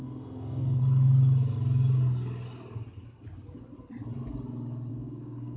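A low motor hum that swells to its loudest about one and a half seconds in, eases off, then rises again from about four seconds.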